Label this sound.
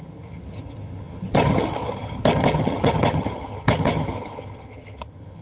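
rifle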